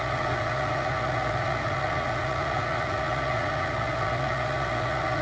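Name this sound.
furnace inducer motor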